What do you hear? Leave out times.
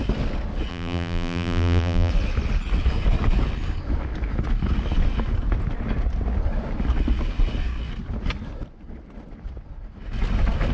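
Vitus Mythique 29 VRX mountain bike riding down a rough singletrack trail: wind buffeting the microphone, tyres over dirt and roots, and the bike's chain and frame rattling with frequent knocks.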